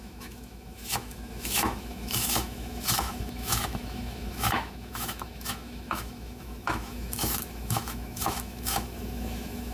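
Kitchen knife chopping onion on a wooden cutting board: irregular knocks of the blade striking the board, a few of them sharper and louder than the rest.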